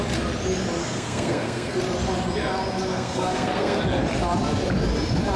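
Electric RC touring cars racing on an indoor track, their motors whining and rising and falling in pitch as they speed up and slow down, with voices in the background.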